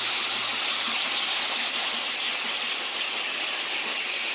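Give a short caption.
Steam-hauled passenger train approaching and running through at speed.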